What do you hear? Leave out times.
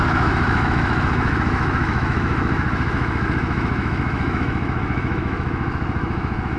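Single-cylinder diesel engine of a two-wheel power tiller running steadily as it churns through paddy-field mud.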